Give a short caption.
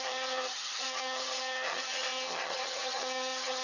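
Electric angle grinder with a sanding attachment running and sanding mango wood, its motor whine steady with a rasp of abrasive on wood.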